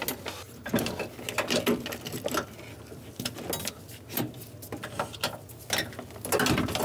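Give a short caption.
Irregular plastic and metal clicking, knocking and rattling as a sliding-door inner panel with its cables and brackets is handled and pushed into place against the door frame.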